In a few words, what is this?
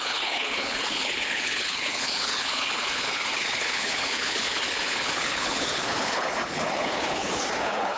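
steam train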